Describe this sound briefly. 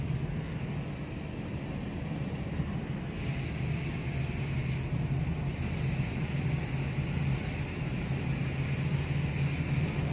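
Heavy rain drumming on a moving car's roof and windshield, heard from inside the cabin, over the steady hum of the engine and tyres on the wet road.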